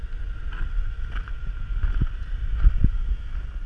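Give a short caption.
Low rumbling wind noise on the microphone.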